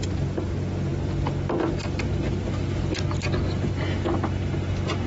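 Small screwdriver turning screws to fasten a replacement sensor circuit board onto its plastic mount: scattered light clicks and ticks of tool and screws over a low steady hum.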